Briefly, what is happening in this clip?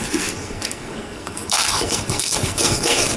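A knife cutting through the crisp baked pastry crust of a pie on a metal baking tray: a run of irregular crackling, tearing strokes.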